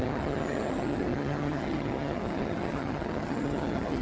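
Steady background ambience of an indoor food hall: a constant low rumble with faint, indistinct voices in the distance.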